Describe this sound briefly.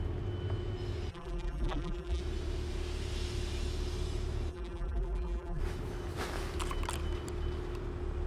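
Telehandler's diesel engine running steadily, a low rumble with a constant hum, with about seven sharp clicks scattered through it and a few short swells of hiss.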